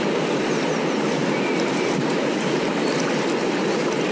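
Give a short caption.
A large river running high and fast, a steady rush of water.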